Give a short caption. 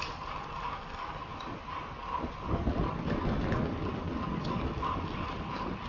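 Wind rushing over the microphone of a camera on a moving road bicycle, with low rumble from riding on the asphalt.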